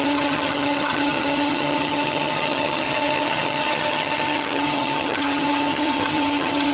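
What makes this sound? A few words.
branch shredder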